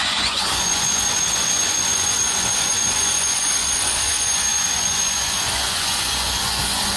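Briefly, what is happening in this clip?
DeWalt cordless drill boring through a car bonnet's sheet metal with a twist bit, widening a pilot hole: a steady whir of the drill and bit cutting.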